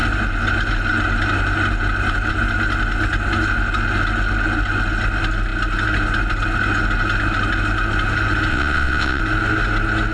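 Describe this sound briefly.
Holden Torana open-sedan race car's engine running, heard from inside the cockpit at a loud, steady level, with the rumble of the car on the dirt track.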